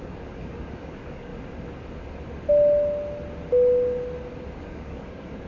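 Airbus A320 cabin chime sounding about two and a half seconds in: a high tone held for about a second, then a lower tone that fades away. Underneath runs the airliner's steady cabin hum in flight.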